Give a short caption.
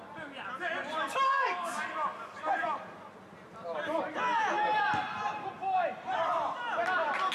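Players' and onlookers' voices shouting and calling across an outdoor football pitch, with occasional sharp thuds of the ball being kicked.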